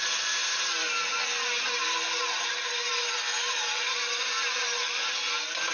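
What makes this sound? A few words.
table saw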